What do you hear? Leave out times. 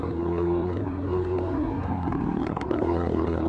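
Dirt bike engine running loud under changing throttle.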